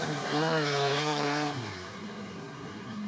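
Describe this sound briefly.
Off-road SUV engine running under load on a sandy course, its pitch rising and falling as the driver works the throttle.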